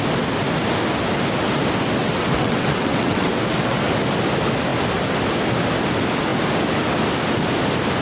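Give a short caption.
Steady rushing of a flood-swollen river pouring over a falls and dam, an unbroken roar of water.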